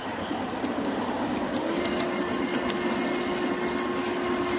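G-scale model freight train rolling along garden track, heard from a car riding in the train: a steady rolling rumble with the wheels clicking now and then over rail joints. About two seconds in, a steady tone joins and holds until near the end.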